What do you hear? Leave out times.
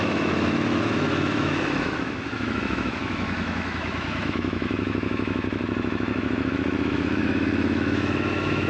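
Triumph Scrambler 1200 XC's parallel-twin engine running under way, rising in pitch as it accelerates and dropping back at each gear change, several times over.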